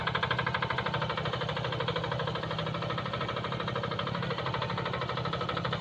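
Two-wheel walking tractor's single-cylinder diesel engine running steadily with a rapid, even beat as it pulls a loaded trailer.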